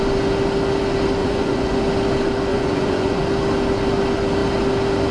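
Steady cockpit noise of a Cessna Citation XLS business jet in its climb: even rushing airflow and twin-turbofan drone, with one steady hum over it.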